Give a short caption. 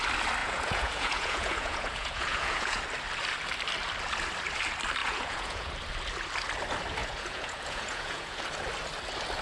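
Wind on the microphone and choppy water slapping against a small metal boat's hull, a steady rushing noise with a few short knocks.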